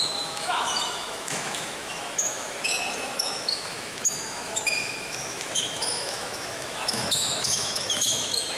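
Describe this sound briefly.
Basketball game play on a hardwood court: the ball bouncing in repeated low thuds, sneakers squeaking in short high chirps all through, and players' voices calling out.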